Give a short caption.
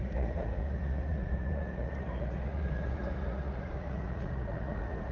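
Metro train running, heard from inside the carriage.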